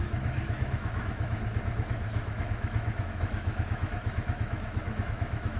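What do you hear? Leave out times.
Motorcycle engine idling steadily, a low, evenly pulsing hum.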